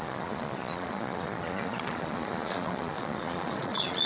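Steady outdoor rushing noise with a few short, high bird chirps, and a couple of faint clicks about halfway through.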